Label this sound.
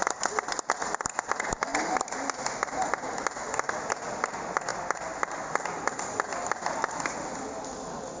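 table tennis ball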